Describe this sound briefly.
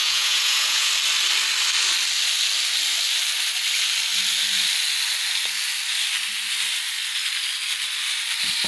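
Electric power tool running continuously: a high, wavering motor whine over a rasping hiss.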